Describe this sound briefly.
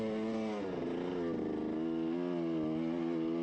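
KTM 300 TPI two-stroke dirt bike engine under load on a steep trail climb, its pitch rising and falling with the throttle.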